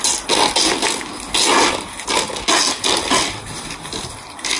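Hand-held water pistols squirting thinned paint onto paper sheets: a series of short, irregular spraying spurts.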